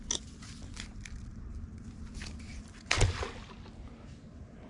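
A blue crab tossed back from a pier lands in the water with a single sudden splash about three seconds in, after a few light clicks of the wire crab net being handled, over a steady low rumble.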